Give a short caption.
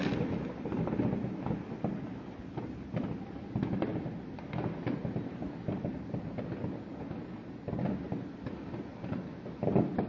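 Aerial fireworks bursting and crackling in quick succession, many bangs overlapping.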